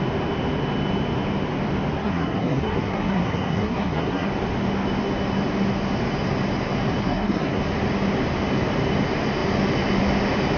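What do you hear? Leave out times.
E7/W7-series Hokuriku Shinkansen train starting off and pulling out along the platform.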